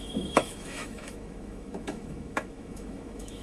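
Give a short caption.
A few separate light clicks and taps from handling a plastic LED bulb housing.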